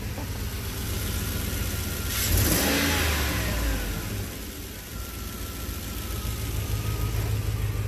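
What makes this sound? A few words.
van engine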